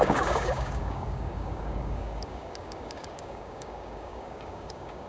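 A hooked mirror carp splashing at the surface close in while being played on the rod, a brief splash near the start, followed by a few faint ticks.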